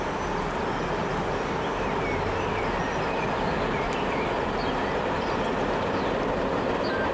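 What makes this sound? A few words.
freight train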